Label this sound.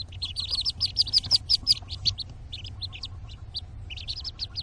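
bird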